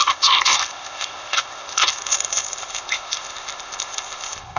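Hands handling insulated wires and ring terminals, with scratchy rustling and small clicks and one sharp click about one and a half seconds in.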